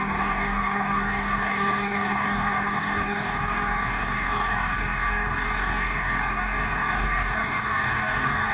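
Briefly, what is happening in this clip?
IAME Leopard 125cc two-stroke racing kart engine running hard and steadily.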